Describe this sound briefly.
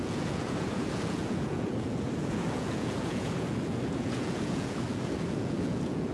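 Ocean surf.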